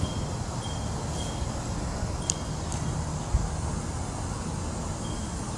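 Outdoor ambience with no siren sounding: low wind rumble on the microphone, with a few brief high chirps and a sharp click about two and a half seconds in.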